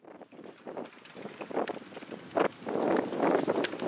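Wind buffeting an outdoor microphone, growing louder over a few seconds, with a few faint clicks.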